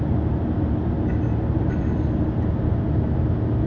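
Cabin noise of a Mercedes-Benz Sprinter van cruising on the highway: a steady, low engine drone at about 2,000 rpm mixed with road and tyre rumble.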